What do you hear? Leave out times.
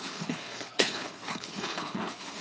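Rubbing and knocking on a phone's microphone as the phone is handled and moved.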